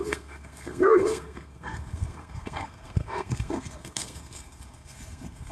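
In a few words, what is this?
dog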